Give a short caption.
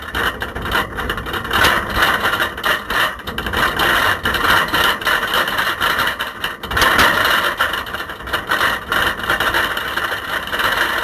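Continuous loud rattling and clattering of a camera shaking in a bicycle's front basket as the bike rides over a paved path, with louder jolts now and then.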